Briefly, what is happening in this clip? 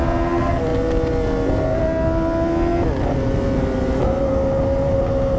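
Kawasaki ZX-10R sportbike's inline-four engine running at highway speed.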